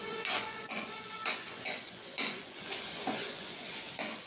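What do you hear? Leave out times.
A metal spoon scrapes and knocks against a metal kadhai as a thick paste of ground dates and raisins is stirred and roasted with spices.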